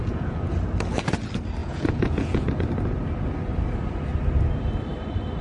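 Handling noise from wires being twisted together by hand: a few sharp clicks about a second in and another cluster at about two seconds, over a low steady rumble.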